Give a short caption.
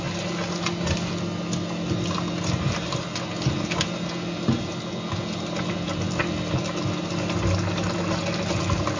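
A spoon stirring chicken and prawns in a steel pot, with a few light knocks against the pot, over a steady low mechanical hum.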